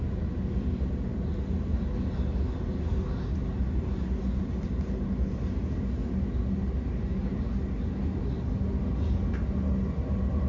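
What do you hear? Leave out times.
Cabin noise of a Sydney Trains Waratah B-set electric train running.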